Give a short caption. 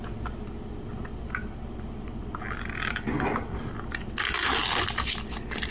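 A miniature toy rattling briefly inside a small plastic Mini Brands capsule as it is shaken.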